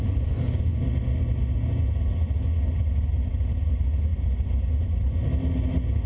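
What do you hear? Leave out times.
1965 Plymouth Belvedere drag car's engine idling as the car rolls slowly, heard from inside the cabin. A steady low engine sound that holds even throughout.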